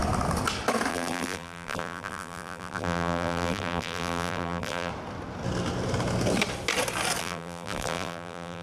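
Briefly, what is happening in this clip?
Skateboard wheels rolling over paving, broken by about eight sharp wooden clacks of the board being popped and landing.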